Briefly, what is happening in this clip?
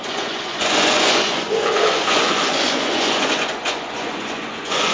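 Electromechanical switching gear of a Tesla P51 telephone exchange clattering: many relays and selectors clicking and chattering rapidly and continuously, swelling and easing.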